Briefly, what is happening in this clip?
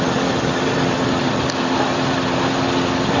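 Kawasaki motorcycle engine running steadily under wind and road noise, heard from a camera mounted on the bike.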